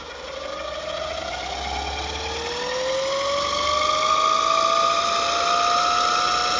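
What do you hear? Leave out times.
ME1306 10 kW 48 V synchronous electric boat motor whining under throttle.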